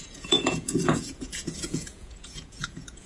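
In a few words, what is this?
sanding and scrubbing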